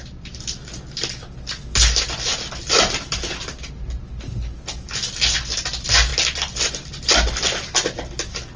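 Foil trading card pack being torn open by hand and its wrapper crinkled: a string of short rips and rustles, the loudest about two and three seconds in and again around six and seven seconds.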